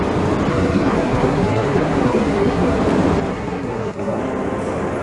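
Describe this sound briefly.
Steady, echoing background rumble of a large railway station hall with a running escalator.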